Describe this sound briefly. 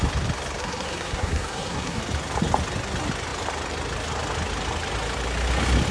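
4x4 safari jeep driving over a rough dirt track.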